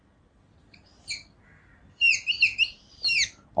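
Whiteboard marker squeaking in short, high, down-bending squeaks: one about a second in, then four quick ones as a box is drawn around an answer.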